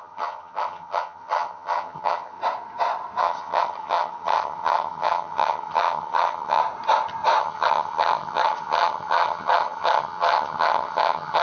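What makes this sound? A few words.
model train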